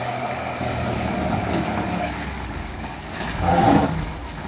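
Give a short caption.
Heavily loaded Hino FM8J truck's diesel engine running as the truck works slowly around a tight bend.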